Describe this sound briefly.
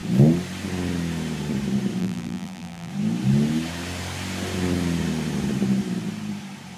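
Chevrolet Cobalt's four-cylinder engine heard through its MagnaFlow exhaust, revved in a series of quick throttle blips and a couple of slower swells, each dropping back to idle.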